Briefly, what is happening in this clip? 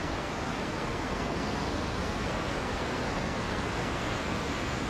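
Whitewater rushing over a river weir, a loud, steady spray of water noise.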